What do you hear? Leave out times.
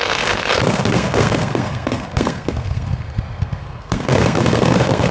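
Fireworks display: aerial shells bursting in rapid succession, a dense run of booms and crackle.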